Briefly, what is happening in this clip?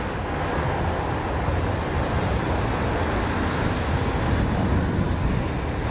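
Airbus A319-131 airliner's turbofan engines during a landing: a steady jet noise through the final approach and touchdown, carrying on as the aircraft rolls out along the runway.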